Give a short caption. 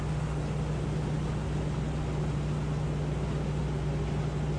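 Rice combine harvester running steadily as it cuts rice: an even engine and threshing drone with a strong low hum, no change in speed or load.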